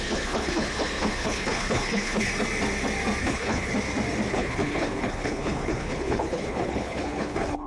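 Narrow-gauge steam train on the Ffestiniog Railway rolling along, with a steady rhythm of sharp clicks about four a second over a hiss. It cuts off abruptly near the end.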